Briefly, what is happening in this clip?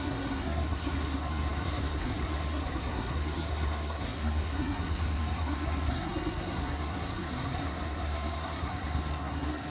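Freight trains rolling past on a curve. The railcars give a steady rumble.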